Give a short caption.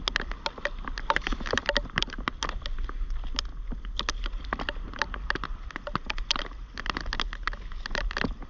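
Rain falling on the sea, the paddleboard and the camera housing: a dense run of irregular small taps, with water splashing from paddle strokes, over a steady low rumble.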